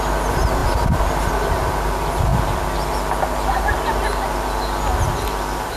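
Birds chirping over a low steady hum, with a few low thumps of wind on the microphone.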